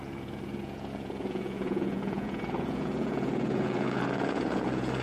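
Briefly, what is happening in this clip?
Mil Mi-17-type five-bladed military helicopter flying in and passing nearly overhead, its rotor beat and turbine tones growing steadily louder.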